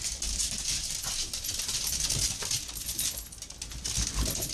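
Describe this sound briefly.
Dachshunds scampering and scrabbling on a hardwood floor: nails clicking and skidding on the boards in quick, irregular scuffles.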